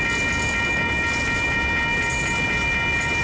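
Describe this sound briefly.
Freight cars rolling past on the rails with a steady low rumble and wheel clatter, with the grade crossing's warning bell ringing over it as a steady high tone.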